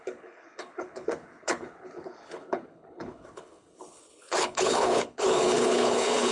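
Cordless drill driving hex-head self-tapping screws into a sheet-metal floor-pan plate. Scattered metal clicks and knocks as the screw is set, then the drill runs in a short burst about four seconds in, pauses briefly, and runs again steadily.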